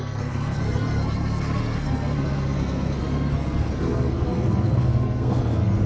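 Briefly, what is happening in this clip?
A loud, steady low machine hum with a noisy haze over it.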